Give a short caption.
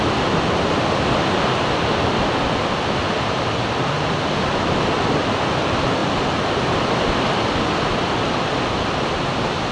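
Ocean surf breaking and washing up a sandy beach: a steady rushing that rises and falls slowly in loudness, with some wind on the microphone.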